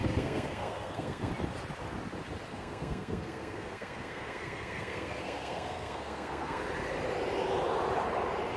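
Outdoor traffic noise with wind buffeting the microphone. A vehicle passes, swelling from about five seconds in, loudest around eight seconds, then fading.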